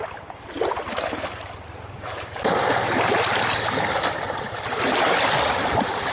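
River water splashing as a person dives under and kicks, then, from about two and a half seconds in, the louder steady rush of shallow water running over stones, broken by the splashes of the person moving through it.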